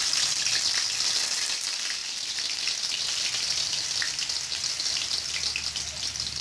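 Chopped shallots frying in hot oil in a wok: a loud, steady sizzle that eases slightly toward the end.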